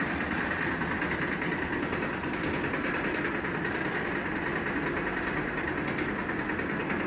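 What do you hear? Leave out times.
Single-tube fabric reversing machine running with a steady mechanical hum and hiss.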